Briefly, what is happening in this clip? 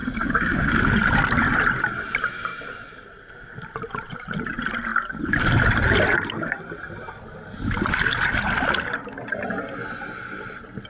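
Scuba regulator breathing heard underwater.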